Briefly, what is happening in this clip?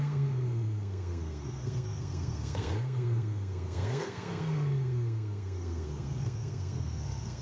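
Dodge Viper RT/10's 8.0-litre V10 revved repeatedly through its side-exit exhaust.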